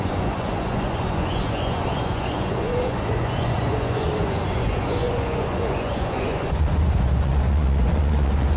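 Outdoor ambience: faint, scattered birdsong chirps over a steady hiss, with a low rumble that gets louder about six and a half seconds in.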